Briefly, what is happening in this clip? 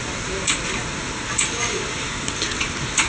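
Computer keyboard clicking, keys struck a few at a time in irregular clusters with short pauses between them, over a faint steady room hum.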